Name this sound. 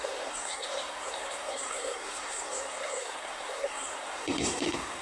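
animal call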